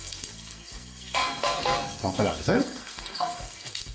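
Frozen shell-on prawns sizzling and crackling in hot oil in a stainless-steel pot.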